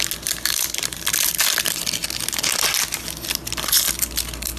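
Crinkly foil wrapper of a Pokémon trading card booster pack rustling and crackling in the hands, in dense irregular crackles.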